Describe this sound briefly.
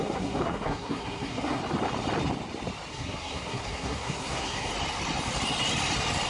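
Container freight train hauled by a WAG-9 electric locomotive rolling past: a steady rumble and clatter of loaded container wagons over the rails.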